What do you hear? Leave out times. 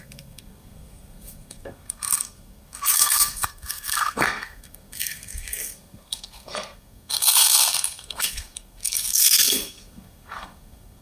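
Hands handling and opening small plastic and silicone toy containers: short bursts of plastic clicking, scraping and a zipper being pulled, with quiet gaps between.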